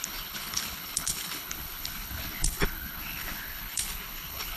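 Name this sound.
fire striker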